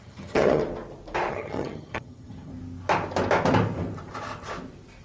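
Sheet-metal dryer drum being set into the cabinet onto its rear rollers: a small click, then a series of scrapes and knocks, the sharpest about three seconds in.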